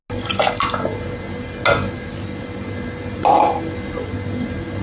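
Kitchen utensils and containers being handled while cooking: about five separate light knocks and clicks spread out, the loudest about three and a half seconds in.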